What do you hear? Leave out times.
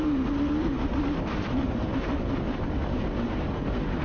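Yamaha YFZ450R race quad's single-cylinder four-stroke engine under hard throttle on a dirt trail, heard from on board. Its pitch rises and falls over and over as the rider gets on and off the throttle and shifts.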